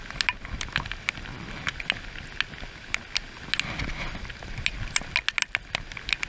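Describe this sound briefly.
Heavy rain: irregular sharp ticks of raindrops hitting the camera close up, over a soft steady hiss of rain on the river.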